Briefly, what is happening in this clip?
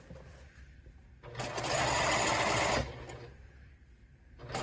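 Straight-stitch sewing machine stitching a narrow rolled hem through a rolled hem foot.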